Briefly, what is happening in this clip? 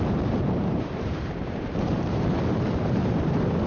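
Steady noise of an excursion boat under way: engine drone mixed with wind buffeting the microphone and water rushing past the hull.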